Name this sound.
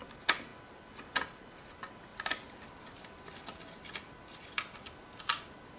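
plastic casing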